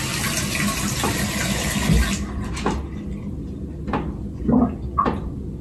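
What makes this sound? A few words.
faucet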